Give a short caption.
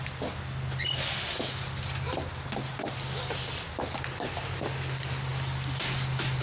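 Footsteps and scattered knocks of someone running outdoors, picked up close by the camera microphone, over a steady low hum.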